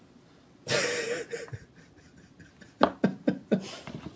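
A short breathy chuckle about a second in. Then, from about three seconds, a quick run of sharp clicks and taps as the wire and tools are handled on the wooden workbench.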